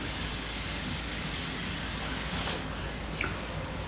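A long, faint hiss as a pen-style e-cigarette is drawn on, with air pulled through its atomizer. Near the end come a couple of short, louder breathy puffs as the vapour is exhaled.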